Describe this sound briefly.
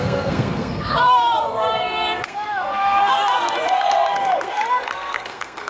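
Basketball being dribbled on a hardwood gym floor during a game, with sneakers squeaking and players and spectators calling out, all echoing in a large gym.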